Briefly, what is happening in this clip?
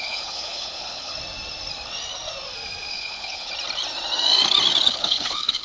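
Nikko radio-controlled toy car's electric motor whining, its pitch rising and falling again and again as the car speeds up and slows down.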